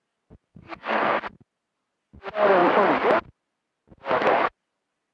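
CB radio receiver on channel 28 picking up four short bursts of noisy, unintelligible reception, with the squelch cutting to silence between them. The longest burst, about two seconds in, carries sliding whistle-like tones.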